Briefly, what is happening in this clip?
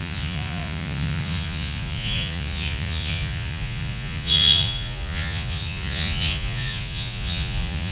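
Outdoor yard ambience: small birds chirping now and then over a steady low hum, with a few stretches of scratchy rustling.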